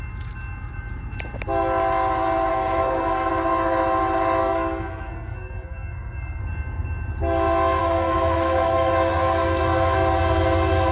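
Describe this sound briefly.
Approaching diesel freight locomotive sounding its air horn in the grade-crossing pattern of long, long, short, long, the last blast dropping in pitch as the engine passes. A low engine rumble builds under the horn, and after it comes the steady rush of double-stack container cars rolling past.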